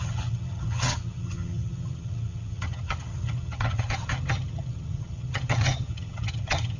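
Scattered light clicks and taps from a cordless string trimmer being handled, with its motor not running, over a steady low hum.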